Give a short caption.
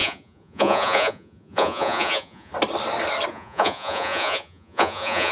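A hand grater scraped repeatedly across hardened hard-fill stick on a cabinet door's broken edge, shaving the fill down level with the surface.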